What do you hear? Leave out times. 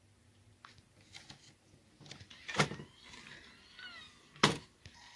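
A few sharp knocks and clicks.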